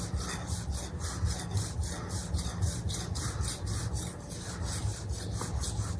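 Santoku kitchen knife stroked dry across a 10-micron diamond resin sharpening stone: a faint, even scraping of about four strokes a second. The strokes work the bevel to take out the scratches left by the 25-micron stone.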